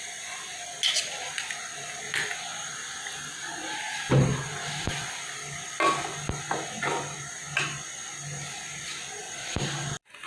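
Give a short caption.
Kitchen utensil sounds.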